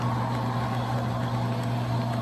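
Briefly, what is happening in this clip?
HO scale model freight cars rolling past on the track: a steady rolling noise of small metal wheels on rail, with a constant low hum underneath.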